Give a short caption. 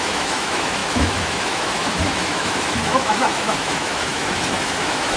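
Steady rain falling, an even hiss.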